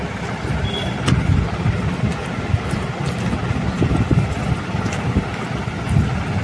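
Low, uneven rumble of wind buffeting the phone's microphone, with a few faint light clicks over it.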